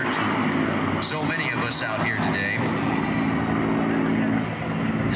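Merlin V-12 engine of a P-51 Mustang in flight, a steady low drone.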